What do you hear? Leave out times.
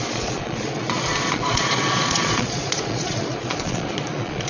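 Vending machine's MEI bill validator motor whirring as it draws in a banknote, in two short spells.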